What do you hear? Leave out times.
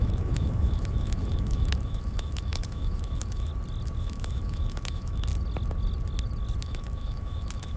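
Wood fire crackling with scattered sharp pops, over crickets chirping steadily and a low rumble.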